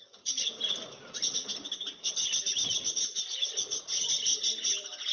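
A flock of budgerigars chattering in a continuous, dense high-pitched warble of chirps, with a short lull just after the start.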